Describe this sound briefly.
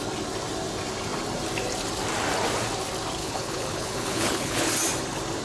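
Kitchen tap running in a steady stream onto cooked fusilli in a perforated stainless steel pasta basket, rinsing the pasta.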